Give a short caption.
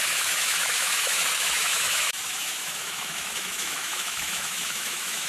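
A heavy stream of water pouring onto a large metal tray and a big fish being washed by hand, a steady splashing rush.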